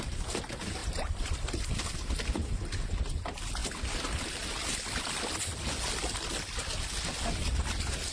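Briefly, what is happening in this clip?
Gusty wind buffeting the microphone, a fluctuating low rumble over a steady rushing hiss.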